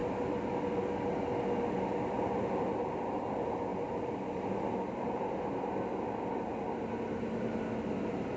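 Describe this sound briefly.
Elevated metro train heard from inside the carriage while running along the track.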